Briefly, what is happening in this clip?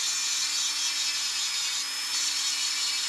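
Dremel 3000 rotary tool running with a steady high whine, its small bit grinding leadless solder wire into a bird's toe. The pitch wavers and dips now and then.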